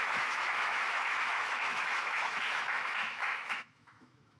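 Audience applauding, thinning to a few scattered claps and dying away a little under four seconds in.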